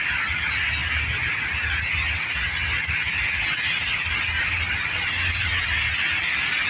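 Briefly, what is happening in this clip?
Outdoor ambience: a steady hiss over a fluctuating low rumble.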